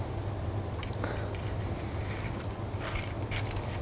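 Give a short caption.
A metal spatula scraping coarse sea-salt crust off baked plaice in a stainless steel pan: a few short scrapes and clinks of the blade against the salt and pan.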